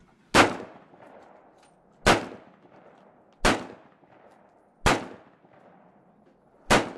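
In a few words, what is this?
rifle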